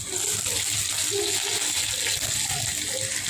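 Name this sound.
frying oil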